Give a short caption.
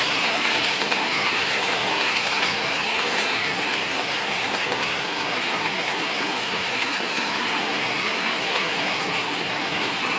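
HO scale model train (an Athearn Blue Box GP40 locomotive pulling freight cars) running on layout track: a steady whirring hiss of the locomotive's motor and the wheels rolling on the rails, swelling slightly a couple of times.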